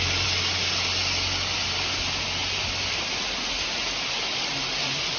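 Heavy rain falling steadily on a wet road, with the low hum of a small goods truck's engine driving away through the downpour and fading out about three seconds in. The sound cuts out abruptly at the very end.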